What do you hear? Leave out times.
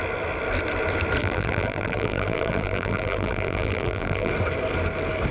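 Koga Kimera road bike rolling steadily along an asphalt lane, heard from a camera under its saddle: a continuous tyre and drivetrain hum over a low rumble of wind on the microphone.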